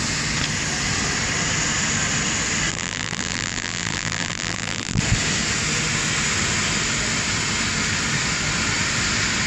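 Cutting torch hissing steadily as it burns through the steel of a ship's launch cradle, with two brief thumps a little under halfway through.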